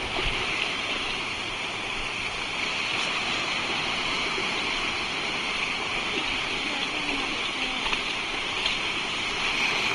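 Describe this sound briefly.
Small ocean waves breaking and washing up a sandy beach: a steady rushing hiss of surf, swelling a little louder now and then.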